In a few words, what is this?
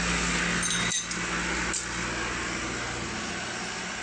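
motor vehicle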